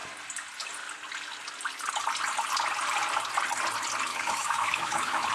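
Water pouring and splashing steadily while barley sprout trays are watered, growing louder and fuller about two seconds in.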